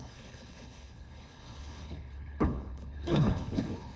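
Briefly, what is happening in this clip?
Tool and handling noises on a 1950s Sears and Roebuck gear-drive chainsaw: scattered clicks and scrapes of a screwdriver working at the starter housing screws.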